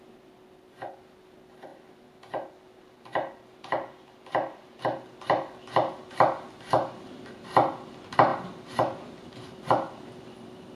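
A VG-10 Damascus petty knife chopping garlic on a wooden cutting board: a few spaced knocks of the blade on the board, then a steady run of about two knocks a second that stops about nine and a half seconds in.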